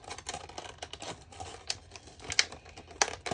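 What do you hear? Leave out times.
Model-plane box packaging being handled as the model is taken out: a run of small clicks and rustles.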